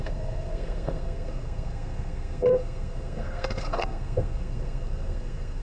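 Steady low rumble of road traffic, with one short loud sound about two and a half seconds in and a few faint brief sounds a second later.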